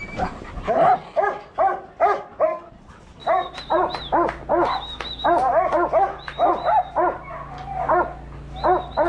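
Working sheepdog barking close to the microphone in a rapid, steady run of short barks, about two a second, the way a yard dog barks to drive sheep along.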